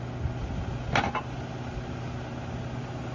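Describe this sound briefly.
Mack LEU garbage truck's engine idling.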